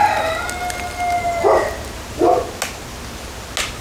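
A dog whines in one long, slightly falling call, then gives two short yelps. Near the end come two sharp knocks of a cleaver striking the wooden chopping block.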